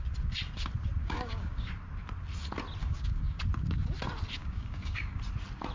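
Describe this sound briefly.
Tennis rally on a hard court.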